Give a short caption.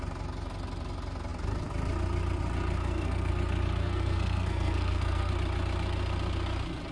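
Sonalika tractor's diesel engine running while it pulls a mounted potato planter through tilled soil and turns.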